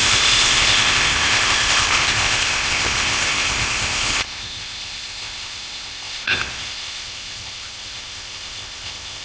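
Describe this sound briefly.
Marinated chicken breasts sizzling on a hot ridged grill pan.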